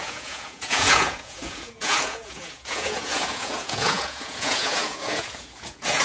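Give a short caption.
Shovels scraping and crunching through gravel and cement as concrete is mixed by hand on bare ground.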